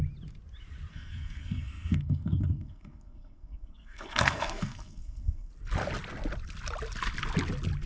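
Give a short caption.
Hooked bass thrashing and splashing at the water's surface beside a kayak.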